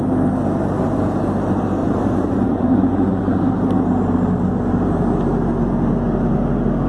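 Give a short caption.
Caterpillar 314D excavator's diesel engine running steadily, a constant drone with a low hum that wavers slightly in pitch.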